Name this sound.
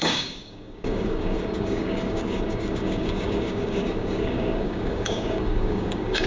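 hammer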